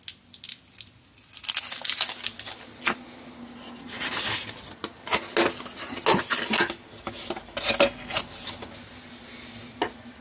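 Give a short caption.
Plastic packaging crinkling and rustling in the hands, with sharp clicks and taps of small parts and cords being handled, in two busy spells with a quieter gap between.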